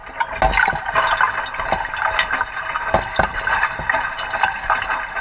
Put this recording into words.
water inflow, contact mic recording